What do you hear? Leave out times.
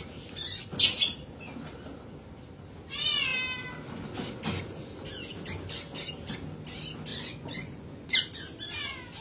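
Shrill squeaks and quick runs of falling chirps from a parakeet and a mouse fighting inside a bird cage.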